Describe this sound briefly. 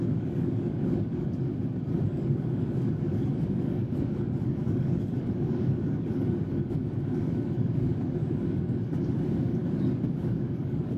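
Airliner's jet engines at low taxi power, heard from inside the passenger cabin: a steady low drone with a faint, high, steady whine above it.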